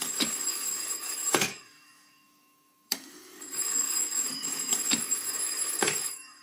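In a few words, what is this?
telephone bell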